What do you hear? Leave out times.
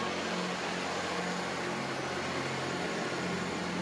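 Underfloor diesel engines of a Class 158 diesel multiple unit running steadily at the platform.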